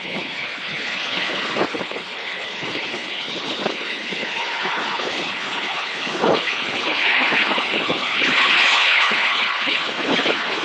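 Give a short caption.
Airbus A321 jet engines running with a steady whine at low power, overlaid by gusting wind buffeting the microphone.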